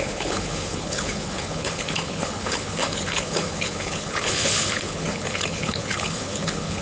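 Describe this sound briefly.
Close-miked chewing of crunchy spiral potato chips: a scatter of small, faint crunches and mouth clicks, over a steady low hum.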